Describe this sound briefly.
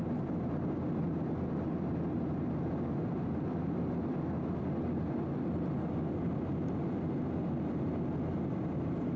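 Steady cabin noise of a jet airliner in cruise flight, the even rush of engines and airflow heard from a window seat over the wing.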